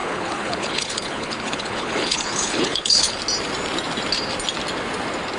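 Climbing hardware (carabiners and protection racked on a climber's harness) clinking and jingling now and then as he moves up the rock, over a steady hiss.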